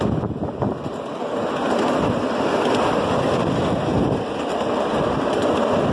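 Ride-on miniature railway cars rolling along the track: a steady rumble of wheels on rail with a few faint clicks, mixed with wind buffeting the microphone.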